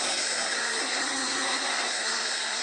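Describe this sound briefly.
Four-stroke ATV engine running under way, its pitch rising and falling as the throttle is opened and eased, over a steady hiss.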